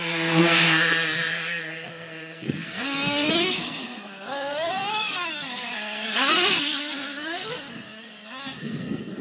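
Small nitro engine of a radio-controlled monster truck, holding a steady pitch for about three seconds, then revving up and down again and again as the truck speeds across dirt. It gets louder with a hiss of spraying dirt each time the truck passes close.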